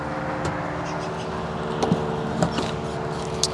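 Steady electrical hum from a DC fast-charging station, with a few faint, sharp clicks from a CCS charging plug and CCS-to-NACS adapter being seated in a Tesla's charge port.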